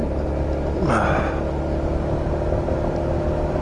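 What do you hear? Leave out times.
Honda Forza 350 scooter's single-cylinder engine running steadily at road speed, heard from the rider's helmet over a steady low rumble of wind.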